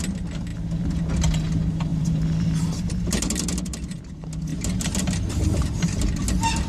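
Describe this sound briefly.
Heavy vehicle's engine heard from inside the cab, working steadily under load as it pulls a timber trailer out of a ditch.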